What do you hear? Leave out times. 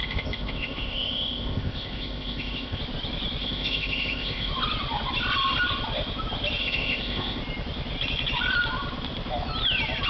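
Birds calling in the background.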